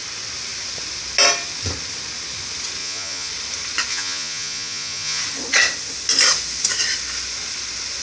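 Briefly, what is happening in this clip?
Shredded vegetables and paneer sizzling in a non-stick kadhai while a spatula stirs and scrapes the pan, with sharp scraping strokes at irregular intervals over a steady sizzle.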